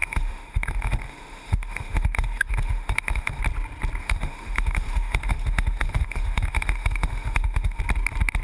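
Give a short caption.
Honda CRF450X dirt bike's single-cylinder four-stroke engine running under way, heard from a helmet camera, with wind buffeting on the microphone. The level rises and falls as the throttle is worked, dipping briefly a few times.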